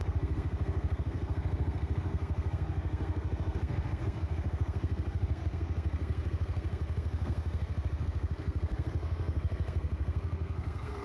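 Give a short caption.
Scania heavy-haul truck's diesel engine running at low speed as it pulls a loaded lowbed trailer, a steady low drone.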